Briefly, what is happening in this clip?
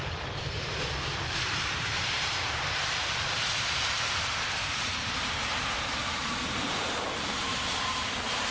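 Boeing 737-800 airliner's CFM56-7B jet engines as it comes in to land and rolls past.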